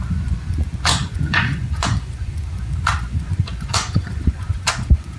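Plastic Rubik's Cube layers clicking as they are turned by bare toes on a tile floor: about seven sharp clicks at uneven intervals, with a low thump about four and a half seconds in that is the loudest sound.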